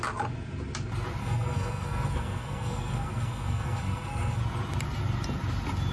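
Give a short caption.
Utensils and ceramic dishes clinking a few times over a steady low kitchen hum as food is served from a frying pan and the bowls are set out.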